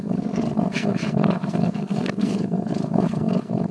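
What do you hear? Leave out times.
A cat making a continuous low rumbling sound, steady and unbroken.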